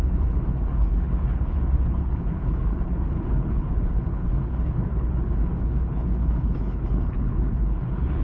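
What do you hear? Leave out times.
Car driving at a steady pace, heard from inside the cabin: a continuous low rumble of engine and tyre road noise.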